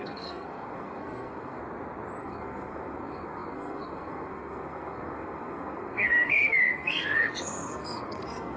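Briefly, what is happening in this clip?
Male common blackbird singing.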